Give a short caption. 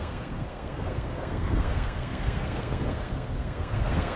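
Small sea waves washing against a rocky shore, mixed with wind buffeting the microphone as a low rumble.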